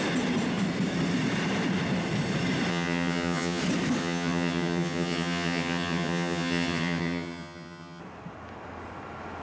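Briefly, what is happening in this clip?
A long freight train of loaded coal hopper wagons rolling past at speed.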